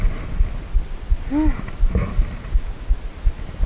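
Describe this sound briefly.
Giant Trance X3 full-suspension mountain bike riding over a rough dirt trail, its rattles and knocks picked up by a chest-mounted camera.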